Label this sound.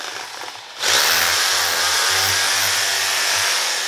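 electric drill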